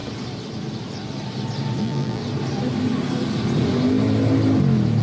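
A motor vehicle engine getting louder as it comes close, its pitch dropping about four and a half seconds in as it passes, over the soft rustle of clothes being handled.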